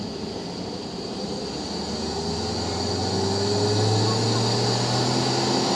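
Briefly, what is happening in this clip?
Jeep engine running while driving, with road and wind noise.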